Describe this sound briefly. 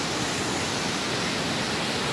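A large waterfall rushing steadily into a rocky plunge pool, a constant wash of water noise.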